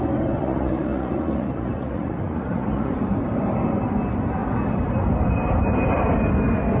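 Low, steady rumble of a passing engine, growing louder about five and a half seconds in, with a faint thin whine as it swells.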